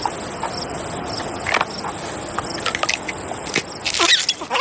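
A steady high insect buzz, like crickets, with scattered light clicks as an eggshell cracks open. Near the end come a few short, quick squeaky chirps.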